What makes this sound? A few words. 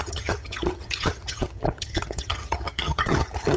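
ice chewing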